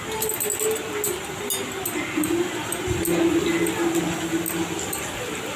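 Batter-coated raw banana slices deep-frying in hot oil, sizzling with a steady hiss and many small, irregular crackles; a slotted metal spoon stirs them in the oil.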